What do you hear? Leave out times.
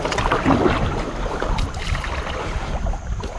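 Paddle strokes and water splashing beside a small paddled boat.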